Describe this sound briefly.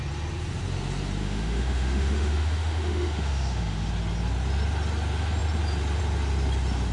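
Diesel engine of a small construction machine running hard, its pitch dropping and climbing again several times as the load and throttle change.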